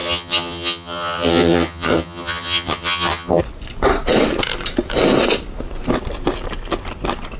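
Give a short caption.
Close-miked eating sounds.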